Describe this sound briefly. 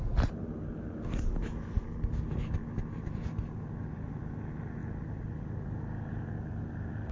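Police helicopter circling, its rotors a steady low drone.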